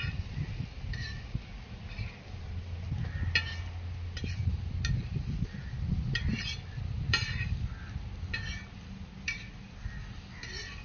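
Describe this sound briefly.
Metal spatula clinking and scraping against a wide iron pan as spice-coated mutton liver is stirred, in scattered sharp clinks over a low rumble.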